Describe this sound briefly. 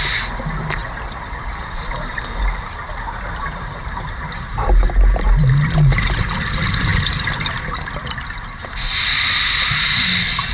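Scuba diver breathing underwater on a regulator.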